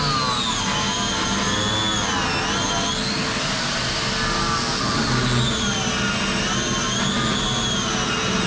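Electric angle grinder grinding fibreglass tabbing, its high whine sagging and recovering in pitch as the disc is pressed into the work, over the steady hum of the dust-extraction vacuum drawing through the hose on the grinder.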